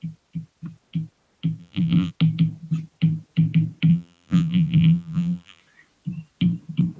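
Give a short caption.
Stylus tapping on a tablet's glass screen while handwriting: a faint run of quick, irregular light taps, some in close clusters.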